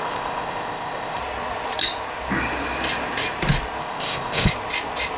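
Brass wire brush scrubbing rust off a small metal part held in locking pliers: a run of about eight quick scratching strokes, a few a second, starting about three seconds in. A single sharp click comes shortly before the strokes.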